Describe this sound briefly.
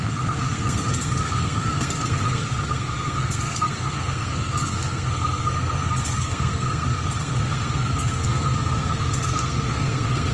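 Two diesel-electric locomotives at the head of an empty tank-car train running at low power as the train departs.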